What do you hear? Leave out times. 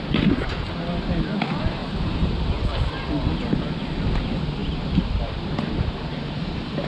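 Outdoor softball-field ambience: distant voices of players, a low fluctuating rumble of wind on the microphone, and scattered sharp clicks.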